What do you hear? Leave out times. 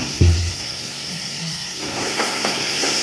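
Chopped onions sizzling in hot oil and butter in a nonstick frying pan, a steady hiss.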